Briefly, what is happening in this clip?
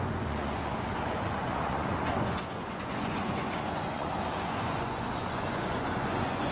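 Tram wheels running on rail, with road traffic, over several short takes. Later, a Tatra tram comes along curved track, the sound quieter, with a steady high whine from the tram.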